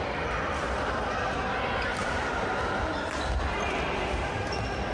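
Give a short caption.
Badminton rally.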